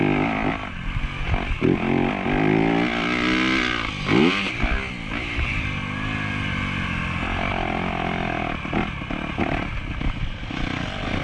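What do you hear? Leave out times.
Yamaha YZ250F's 250 cc single-cylinder four-stroke engine under riding load, revving up and backing off repeatedly, with the pitch climbing and dropping as the throttle is worked.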